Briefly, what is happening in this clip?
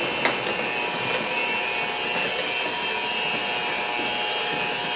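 Electric hand mixer running steadily with a whine, its beaters whipping a thick egg-and-sugar batter, with a few faint clicks along the way.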